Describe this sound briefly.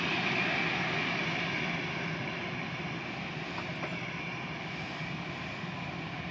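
Airbus A330neo's Rolls-Royce Trent 7000 jet engines running at taxi power.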